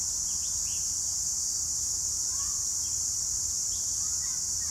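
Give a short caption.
Steady high-pitched insect chorus shrilling without a break, with scattered short bird chirps over it and a low rumble underneath.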